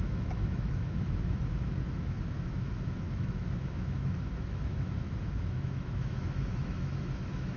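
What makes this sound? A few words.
car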